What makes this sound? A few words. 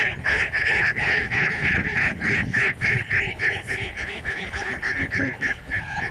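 waterfowl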